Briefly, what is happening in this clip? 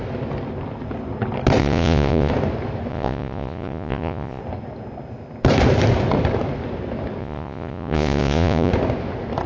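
Daytime fireworks shells bursting over the bay.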